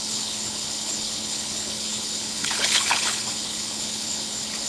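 Brief splash of water about three seconds in, over a steady hiss and a low hum.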